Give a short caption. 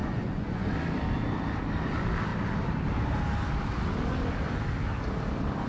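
Steady outdoor road traffic noise.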